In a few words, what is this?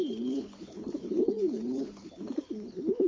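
bees and birds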